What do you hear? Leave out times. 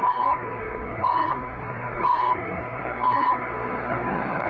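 CHU shortwave time signal received over hissing, fading radio static.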